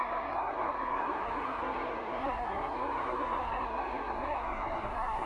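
Passenger train's wheels rolling on the rails as the train moves away, a steady even rushing hum with no distinct wheel clicks.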